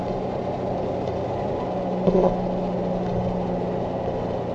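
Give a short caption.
Infiniti G35's 3.5-litre V6 through a catless, straight-piped 3-inch exhaust with a single Magnaflow muffler, heard from inside the cabin at highway cruise.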